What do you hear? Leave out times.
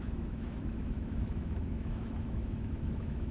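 Sailboat under way: wind on the microphone and water rushing past the hull, with a steady low hum.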